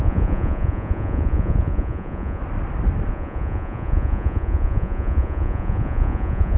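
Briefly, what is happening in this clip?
Boeing 747-8F's four GEnx turbofan engines running loud as the jumbo jet moves along a wet runway, a dense noise with a heavy low rumble.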